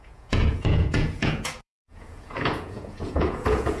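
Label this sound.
hand tools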